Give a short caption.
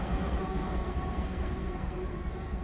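Union Pacific freight train passing: a diesel locomotive's engine running over a steady rumble of wheels on rail.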